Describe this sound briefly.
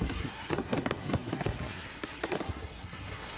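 Aerial fireworks shells bursting in a rapid barrage.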